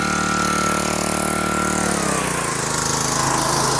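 Pressure washer running steadily under a hiss; about two seconds in its pitch drops and it carries on at the lower pitch.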